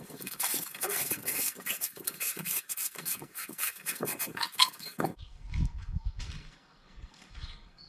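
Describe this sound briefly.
A coloured rock scraped across a concrete slab to draw lines.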